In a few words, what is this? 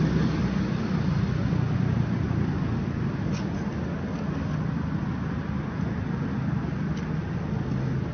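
background noise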